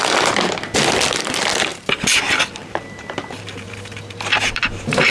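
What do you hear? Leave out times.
Rustling and crinkling in irregular bursts, with a few sharp knocks, like hay and plastic being handled.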